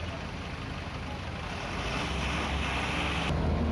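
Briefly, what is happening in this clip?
Heavy truck's diesel engine running as the truck passes close by on a dirt road.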